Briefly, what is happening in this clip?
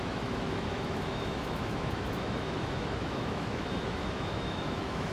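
Steady machinery noise, an even rushing sound at a constant level with a faint high whine running through it.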